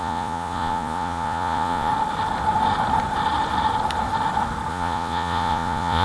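Steady rolling and wind noise from riding an e-bike, with a constant hum running beneath it.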